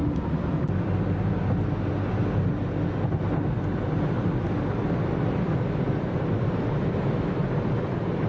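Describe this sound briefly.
Steady road and engine noise inside a car cruising at highway speed.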